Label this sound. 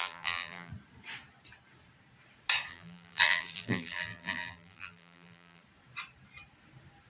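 cutlery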